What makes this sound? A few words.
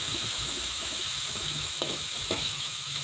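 frying food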